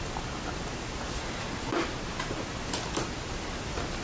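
A few light clicks from hands handling a clear stamp and card on a plastic stamping platform: one sharp click about two seconds in, then two fainter ones a second later, over quiet room tone.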